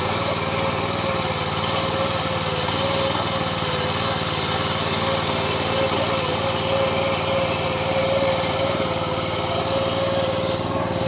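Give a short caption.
MTD 750 power weeder's small single-cylinder petrol engine running steadily at an even speed while its rotary tines till the soil.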